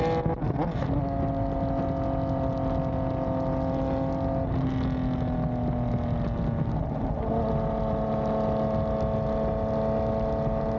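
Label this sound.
motorcycle exhaust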